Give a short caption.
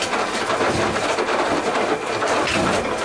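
Candy RapidO front-loading washing machine with its drum turning wet laundry, water sloshing and clothes flopping over in irregular surges.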